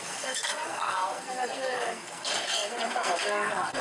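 A metal spatula scraping and clinking on a hot flat-top griddle, with a few sharp strokes, while food sizzles on the plate underneath.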